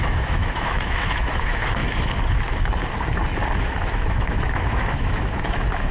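Wind rumbling on a handlebar-mounted action camera's microphone as a mountain bike rolls along a dirt singletrack, with tyre noise and scattered clicks and knocks from the bike over the bumps.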